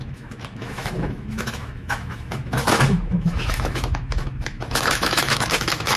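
Crinkly toy blind-bag packaging being handled and torn open: scattered crackles, one sharp rip about two and a half seconds in, then dense crinkling from about four and a half seconds in.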